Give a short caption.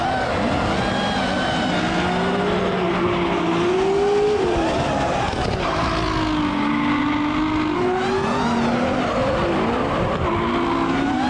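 Several drift cars sliding in tandem, their engines revving up and down over and over as the throttle is worked through the corners, with tyres squealing and skidding.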